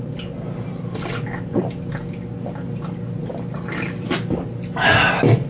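Drinking from an aluminium drink can: soft gulps and liquid sounds. A short loud rush of noise comes about five seconds in, then a sharp clack as the can is set down.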